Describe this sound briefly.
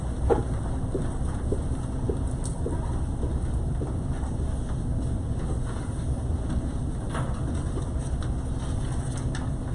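Steady low rumble of room noise with scattered small clicks and taps, the sound of a council chamber in a pause between agenda items.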